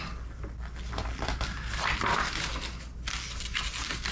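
Paper instruction-manual pages rustling and crinkling as they are leafed through, with one louder page turn about two seconds in.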